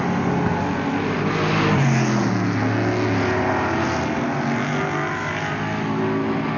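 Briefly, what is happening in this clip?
Race car engines lapping an oval track, the pitch climbing and dropping as they accelerate down the straights and lift for the turns. The sound swells loudly several times as cars come past the grandstand.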